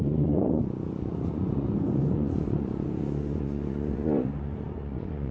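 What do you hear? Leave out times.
GT22 diesel-electric locomotive pulling away under full power, its diesel engine giving a steady drone with many even overtones.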